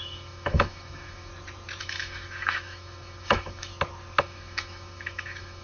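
A few scattered, short clicks and knocks, the loudest about half a second in and near three and a half seconds in, over a steady low hum.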